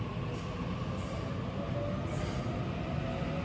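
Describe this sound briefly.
Sydney Trains Waratah Series 2 (B-set) electric train pulling out of an underground platform and accelerating, its traction motors whining in a tone that climbs slowly in pitch over a steady rumble.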